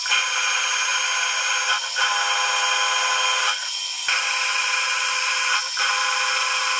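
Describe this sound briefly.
Benchtop milling machine cutting a knurled metal disc: a steady spindle whine over the scrape of the cutter through the metal.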